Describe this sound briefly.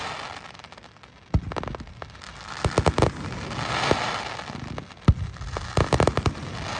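Fireworks display: a rapid series of shell bursts, sharp bangs mixed with swells of rushing crackle.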